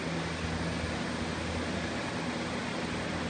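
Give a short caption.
Many restoration air movers, turbo fans and dehumidifiers running together to dry out water-damaged walls: a steady rush of blown air with a low hum underneath.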